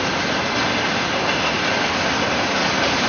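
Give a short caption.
Freight train of grain hopper wagons hauled by a VL80k electric locomotive rolling steadily past, its wheels clattering over the rail joints.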